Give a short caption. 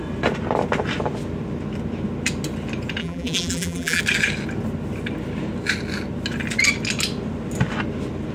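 Metal garlic press squeezing garlic cloves over a stainless steel bowl: scattered light metallic clicks and clinks as the handles close and the crushed garlic is scraped off.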